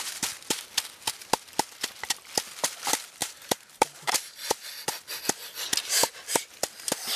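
Wooden pestle pounding red chili in a coconut-shell bowl: quick, even knocks about three a second, many followed by a short ringing note from the shell.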